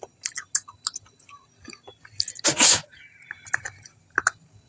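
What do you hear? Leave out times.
A person chewing food with the mouth closed, close to the microphone: many short wet mouth clicks and smacks at an uneven pace.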